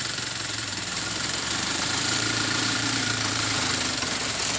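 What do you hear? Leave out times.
A vehicle engine running steadily at idle.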